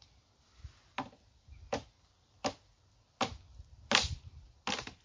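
Swiss Army knife saw blade, lashed to a long pole, being worked against a dead branch overhead: a run of six sharp wooden knocks and cracks, about one every three-quarters of a second, loudest near the end as the branch is forced down.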